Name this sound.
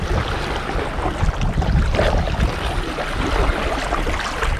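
wind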